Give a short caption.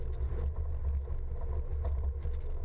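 A truck driving through deep snow: a steady low rumble of engine and road noise with a constant hum, and scattered sharp ticks of spraying snow striking the side-mounted camera.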